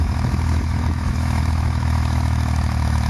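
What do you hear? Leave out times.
Tractor diesel engines pulling ploughs under steady load.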